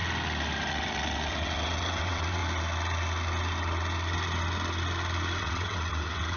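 Powered paraglider trike's engine and propeller running steadily as the trike taxis away, a constant low-pitched drone.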